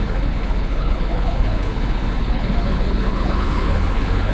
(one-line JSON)
{"title": "Fuxing Rd., Taitung - In the bus station", "date": "2014-01-16 10:26:00", "description": "In the bus station, Traffic Sound, Dialogue among the elderly, Dogs barking, Binaural recordings, Zoom H4n+ Soundman OKM II ( SoundMap2014016 -4)", "latitude": "22.75", "longitude": "121.15", "timezone": "Asia/Taipei"}